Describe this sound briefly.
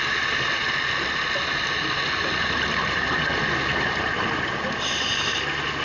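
Underwater sound of scuba diving.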